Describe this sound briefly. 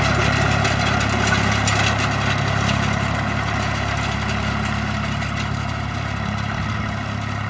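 Massey Ferguson 135 tractor engine running steadily, growing fainter as the tractor pulls away.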